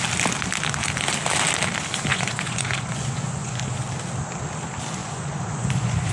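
Footsteps crunching through dry leaf litter and twigs: a string of sharp crackles in the first few seconds, then fainter rustling over a low steady hum.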